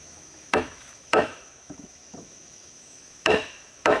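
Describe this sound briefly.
Wooden mallet driving a chisel into a timber beam to cut a mortise.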